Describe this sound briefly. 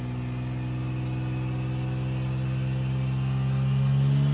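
Twin-turbo Honda J-series V6 running under load on a chassis dyno: it holds a steady engine note.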